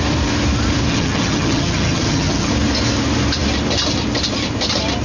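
Beef fried rice being stir-fried in a wok: the spatula scrapes and clatters against the pan in short strokes, busiest from about three seconds in, over a steady low rumble.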